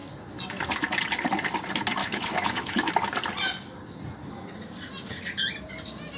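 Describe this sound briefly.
Liquid calcium medicine mixed with multivitamin being shaken hard by hand in a closed plastic bottle: rapid sloshing and rattling.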